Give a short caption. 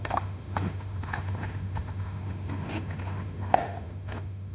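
Hard plastic toy wardrobe case being handled and opened: irregular clicks and taps of its plastic doors and latches.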